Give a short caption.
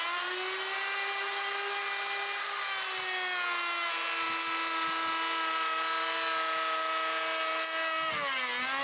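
Electric router with a bearing-guided bit spinning up and running at a steady high pitch as it cuts along the edge of a wooden guitar neck.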